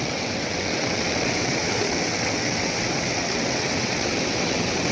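Steady rushing of a large volume of water spilling over a canal wall and falling back into the river like a waterfall, described on the spot as very loud.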